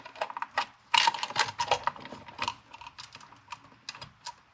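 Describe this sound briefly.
Clicking, knocking and scraping from a blue plastic old-work electrical box and a duplex receptacle being handled, its stiff wires folded in and the box pushed into a hole in drywall.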